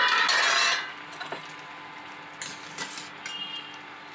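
A stainless steel plate-lid scrapes and clatters as it comes off a steel pot in the first second. A few light clinks of a steel spoon against the pot follow.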